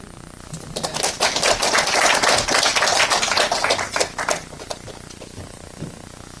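Brief, scattered applause from a small group, starting about a second in and dying away after a few seconds.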